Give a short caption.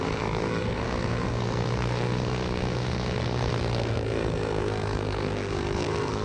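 Go-kart engine running at racing speed, heard from on board the kart.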